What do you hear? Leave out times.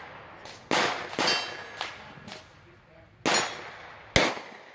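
Gunfire from several shooters at a shooting range: irregular single shots and quick strings of shots.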